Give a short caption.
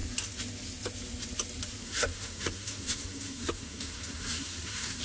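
Scattered sharp knocks and scrapes as a tool digs rotten wood out of the top of a hollow log stump.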